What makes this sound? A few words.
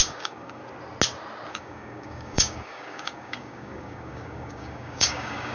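torch lighter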